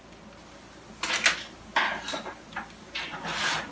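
Plastic scrapes and knocks of a laser printer's paper cassette and housing being handled, in several short bursts starting about a second in.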